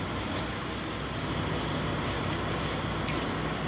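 Steady low mechanical rumble with a constant hum, joined by a few light, sharp metallic clicks.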